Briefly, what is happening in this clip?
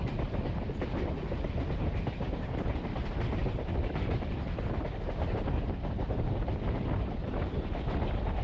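A passenger railcar running at speed over the track: a steady, loud rush of wheel-on-rail noise with clattering over the rail joints.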